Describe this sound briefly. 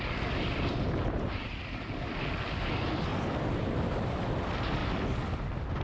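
A snowboard scraping and hissing over hard-packed groomed snow as it rides downhill, mixed with wind buffeting the camera microphone.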